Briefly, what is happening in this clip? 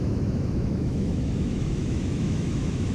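White water rushing steadily over a river dam's spillway and churning below it: a loud, even rush with no breaks.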